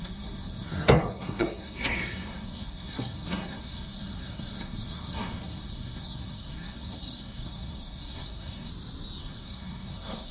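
Insects chirring steadily outdoors, with a few sharp knocks and clicks, the loudest about a second in and another about a second later.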